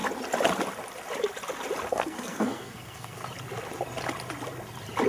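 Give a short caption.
Small lake waves lapping and splashing, with frequent irregular short splashes.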